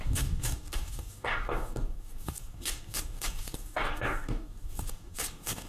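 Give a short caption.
A deck of Oracle Ombre et Lumière oracle cards shuffled by hand: a run of quick, irregular flicks and taps of cards against one another.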